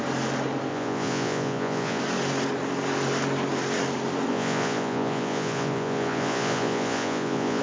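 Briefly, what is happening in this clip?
A small motorboat's engine running steadily under way, with a constant rush of water and wind over the microphone.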